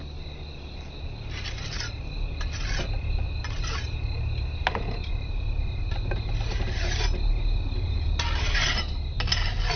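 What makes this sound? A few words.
insects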